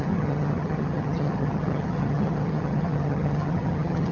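Steady cabin noise inside an Airbus A320 airliner on its descent: an even low drone of the jet engines and airflow over the fuselage, with a few faint clicks.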